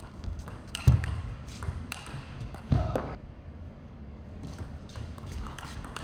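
Table tennis rally: the ball clicks sharply and repeatedly off the bats and the table. A voice calls out briefly about three seconds in.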